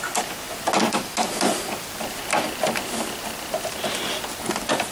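Irregular light clicks and taps of a screwdriver and stiff copper wire against the terminal screws of a double-pole circuit breaker in an electrical panel, as hot wires are fastened to the breaker.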